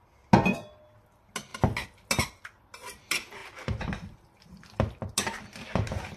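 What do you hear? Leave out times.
Chicken pieces with onion and spices sizzling faintly in a frying pan, with a few single knocks of a metal spoon on the pan.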